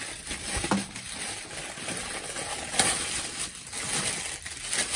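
Thin plastic bag crinkling and rustling in an irregular crackle as it is handled and pulled off a kettle's power base.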